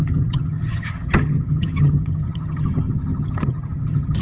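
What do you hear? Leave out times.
Wind buffeting the microphone over water slapping against a small outrigger fishing boat, with scattered knocks and clicks.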